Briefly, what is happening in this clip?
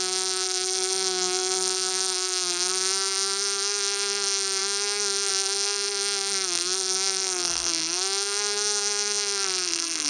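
AE 0.1cc model diesel engine running steadily on its propeller.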